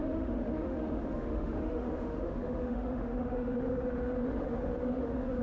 Lisbon, Ponte 25 de Abril - river Tejo waves, soundscape under bridge
place revisited on a warm October afternoon (Sony PCM D50, DPA4060)
Lisbon, Portugal